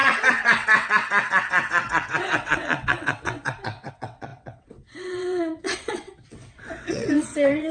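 A man and a woman laughing together in a long run of quick ha-ha pulses that fades out about three and a half seconds in. Short bits of voice follow.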